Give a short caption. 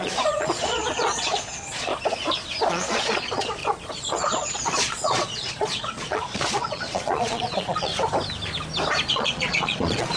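A large flock of chickens, roosters, hens and chicks, clucking and chirping busily while they feed, over a steady patter of sharp taps as they peck the ground.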